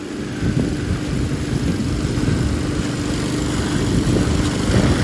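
Honda walk-behind lawn mower's petrol engine running steadily while cutting grass, with an even drone. The sound cuts off suddenly near the end.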